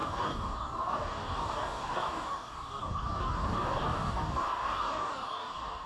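Snowboard edges scraping and hissing over crusty, chopped-up snow while riding downhill, mixed with heavy wind rumble on the microphone. The noise rises and falls, easing a little about two seconds in and again near the end.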